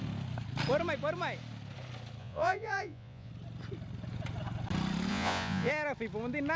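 Motorcycle engine revving and dropping back during a wheelie, its pitch falling at first and climbing again about four and a half seconds in. Men's voices shout over it at times.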